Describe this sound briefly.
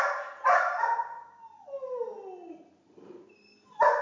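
Dog barking and howling: two sharp barks trail into a long falling howl.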